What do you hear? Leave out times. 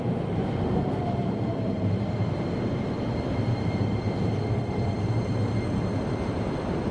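Keisei 3000-series electric commuter train pulling into the platform and slowing to a stop.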